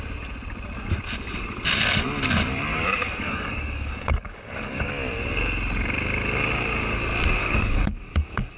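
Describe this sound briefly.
Dirt bike engine running as it rides over a rough, muddy trail.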